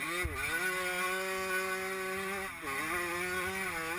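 85cc two-stroke motocross bike engine under hard throttle, heard from the rider's helmet. It revs up about half a second in, holds a high steady pitch for about two seconds, drops briefly near the three-second mark, then climbs and wavers again.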